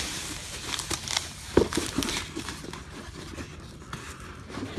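Thin foam packing sheet crinkling and rustling as it is handled and pulled away from the device. It is loudest in the first couple of seconds, with one sharp tick near two seconds in, then dies down to a quieter rustle.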